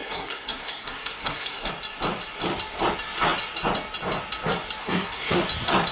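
Steam locomotive chuffing, its exhaust beating about three times a second over a steady hiss of steam, while a faint whistle tone dies away in the first two seconds.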